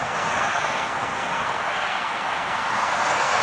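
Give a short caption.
Four-engine widebody jet airliner at takeoff power, its engines making a steady, loud rushing noise with a low rumble underneath as it rolls down the runway and lifts off.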